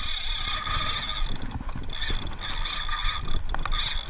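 Drag of a Shimano Saragosa 8000 spinning reel screaming as a hooked fish pulls line off it. It is a high-pitched whir that breaks off and picks up again several times.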